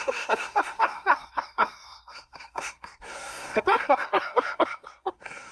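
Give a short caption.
A man laughing hard, in two runs of rapid, short bursts.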